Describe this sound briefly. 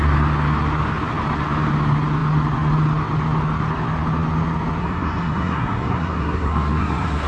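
Road traffic: cars and motorbikes passing on a city street, with a steady low rumble.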